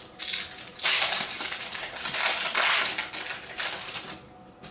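Pokémon booster pack's foil wrapper crinkling and tearing as it is ripped open and the cards pulled out: a run of crackling rustles from about a second in to near four seconds, then a few faint rustles.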